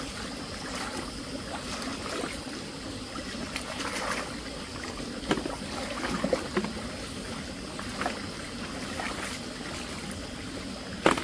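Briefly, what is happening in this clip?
Shallow water trickling and splashing, with scattered sharp clicks and knocks.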